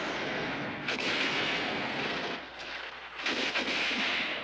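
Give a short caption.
Heavy battle gunfire.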